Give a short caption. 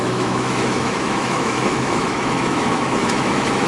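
Renault Mégane RS 225's turbocharged 2.0-litre four-cylinder engine, breathing through a Milltek downpipe and cat-back exhaust, running hard with its note climbing and holding.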